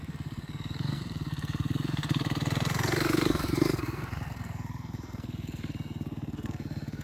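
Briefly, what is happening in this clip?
Small dirt bike engines running and revving, the nearest bike idling close by with its pitch swelling up and down a few times.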